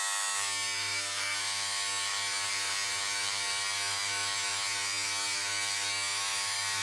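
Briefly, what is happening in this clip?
Air scribe buzzing steadily, its vibrating stylus chipping shale matrix away from a trilobite fossil.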